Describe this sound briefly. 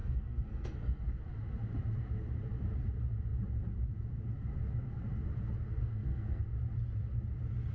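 Retro street tram running along its rails: a steady, loud low rumble from the wheels and running gear, with a faint click or two.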